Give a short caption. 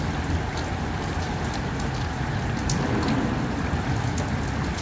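Steady rain falling, with scattered sharp drop ticks over a low, gusting wind rumble.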